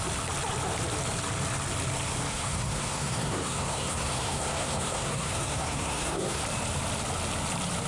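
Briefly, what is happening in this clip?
Fountain water jets spraying and splashing into a stone basin, a steady even rush.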